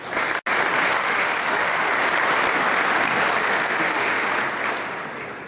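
Audience applauding, a dense steady clapping that fades toward the end. It cuts out completely for a split second near the start, a dropout in the tape recording.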